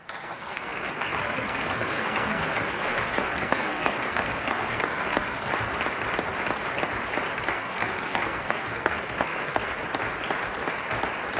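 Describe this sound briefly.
Theatre audience applauding at the curtain call.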